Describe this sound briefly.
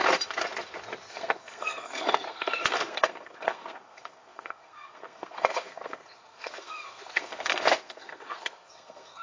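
Intermittent clatter, clicks and knocks of hand tools being got out and handled, with small birds chirping in the background.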